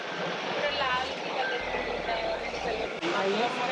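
Indistinct background voices and chatter in a busy shop, over a steady bed of noise, with no clear speaker in front.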